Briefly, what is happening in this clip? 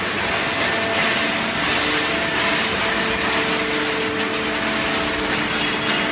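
Horizontal hydraulic baler running.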